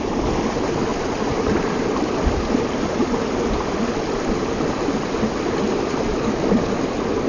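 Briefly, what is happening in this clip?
Small mountain stream running over stones: a steady rushing of water.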